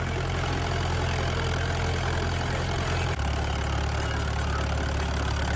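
Tractor diesel engine running loud and steady while puddling a flooded paddy field, heard from the driver's seat. Its low note shifts about halfway through.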